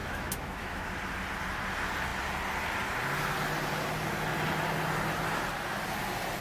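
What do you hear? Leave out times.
Inside the cabin of a 1975 Cadillac Sedan DeVille driving onto a freeway: the V8 engine's steady low drone under road and wind noise. The engine note shifts a few times as the car gathers speed.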